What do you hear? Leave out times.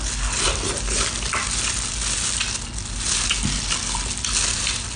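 Close-up wet squelching and small sticky clicks as cooked sea snail meat is worked out of its shell with plastic-gloved fingers.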